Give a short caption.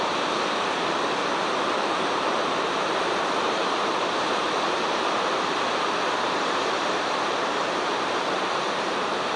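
Steady rushing hiss of distant ocean surf, constant in level throughout.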